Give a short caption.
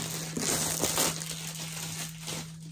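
Clear plastic wrapping being torn and crinkled off a cardboard coffin-shaped doll box.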